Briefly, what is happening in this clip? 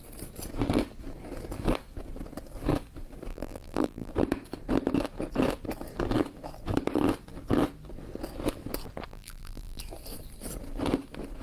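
Shaved ice being bitten and chewed close to the microphone.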